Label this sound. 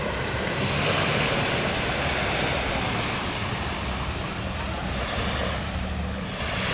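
ocean waves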